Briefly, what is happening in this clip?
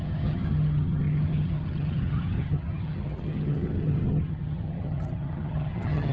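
Motocross dirt bike engines running on the track, the revs rising and falling.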